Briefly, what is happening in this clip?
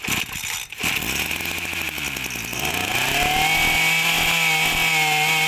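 Small two-stroke 23cc brush cutter engine being pull-started and revved.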